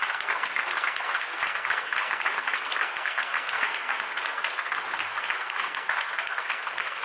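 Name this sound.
applause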